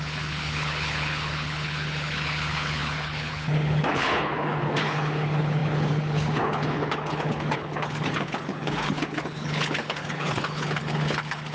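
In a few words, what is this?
metal shredder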